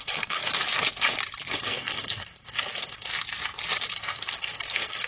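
Food wrapper crinkling and rustling in the hands while eating, a steady run of small crackles.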